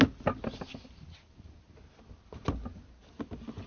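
Handling noise from a basketball sneaker being turned over against its cardboard shoebox: a sharp knock just after the start, another a little before three seconds, and a quick run of lighter knocks near the end, with rubbing in between.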